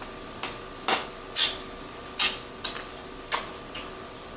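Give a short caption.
Mouth sounds of someone eating boiled crawfish.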